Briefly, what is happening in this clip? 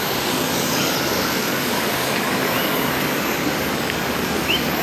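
Jet aircraft engine noise: a steady rushing sound with a faint high whine that slides slowly upward.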